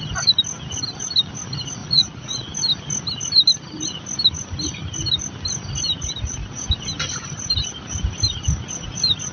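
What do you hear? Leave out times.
Steady, high-pitched insect drone with a fast pulsing trill, typical of crickets or cicadas.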